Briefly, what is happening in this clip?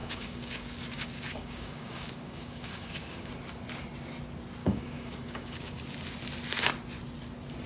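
Thick matted hair being torn and pulled off a Shark Ion RV700 robot vacuum's clogged roller brush by gloved hands: faint, scattered ripping and crinkling.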